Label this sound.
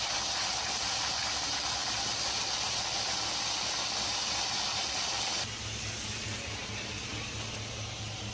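compressor drain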